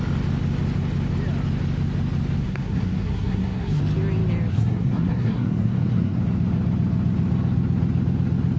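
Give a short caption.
Car engine heard from inside the cabin while driving slowly.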